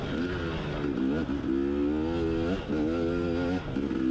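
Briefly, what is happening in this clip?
A KTM 300 XC-W two-stroke dirt bike engine under way on a trail, its note rising and falling repeatedly with the throttle.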